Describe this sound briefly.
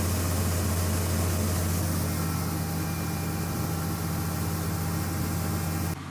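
Combine harvester engine running loud and close, with a steady hiss of wheat pouring through the unloading auger.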